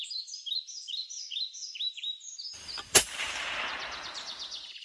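Birdsong of a repeated, quick downward chirp, with a single sharp gunshot about three seconds in; a rush of noise starts just before the shot and fades away about two seconds later.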